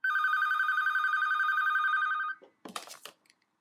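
A telephone ringing with a fast warbling trill for about two seconds, then a short clatter as the handset is picked up.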